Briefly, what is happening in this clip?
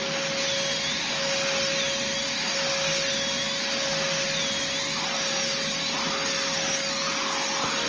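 Craftsman shop vac running steadily with a constant whine, its floor nozzle being worked over carpet.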